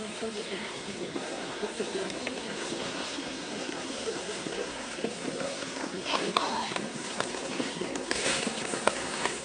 Erlangen, Deutschland, Neuweiher, Skating - skating
Skating and Icehokey
- olympus ls-5
Deutschland, European Union, 5 February 2012